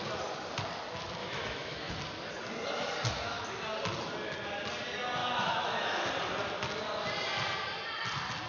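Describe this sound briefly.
Balls bouncing on a sports-hall floor: scattered, irregular thuds that echo in the large hall, with voices talking in the background.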